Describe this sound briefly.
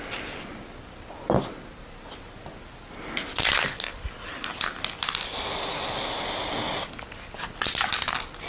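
Aerosol can of satin spray paint hissing in bursts.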